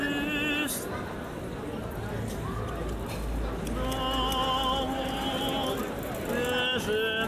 Pl. de la Cathédrale, Strasbourg, Frankreich - blind singer in front of the cathedral
in the evening, many tourists and people, a blind singer collects money.(ambeo headset)